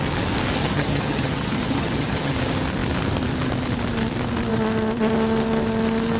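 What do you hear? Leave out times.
Race car at speed on track, heard onboard: engine running under load over loud wind and road noise.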